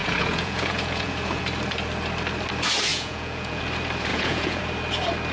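Cummins 6BT inline-six diesel in an Oshkosh dump truck running steadily. A short, loud burst of hissing air comes about two and a half seconds in, and the engine note shifts soon after.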